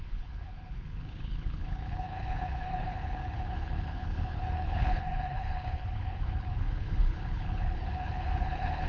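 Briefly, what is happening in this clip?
Motorcycle running on the road.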